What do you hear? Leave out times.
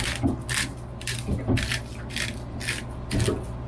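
Salt being dispensed by hand from a salt container over a plastic plate of pasta.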